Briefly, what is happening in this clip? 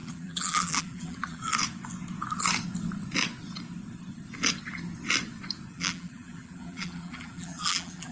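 Crisp cucumber being bitten and chewed.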